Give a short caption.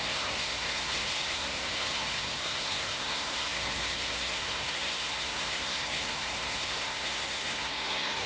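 Band sawmill running, its blade sawing lengthwise through a teak log: a steady machine whine with sawing noise.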